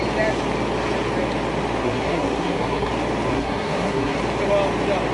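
Fire engine's engine and pump running steadily, a dense constant rumble with no breaks, with faint distant voices over it.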